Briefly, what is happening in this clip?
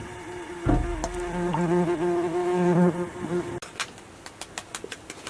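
Insect buzzing.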